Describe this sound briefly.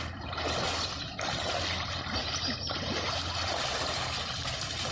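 Shallow river water splashing and sloshing in uneven surges as a person wades through it, churning it with legs and hands.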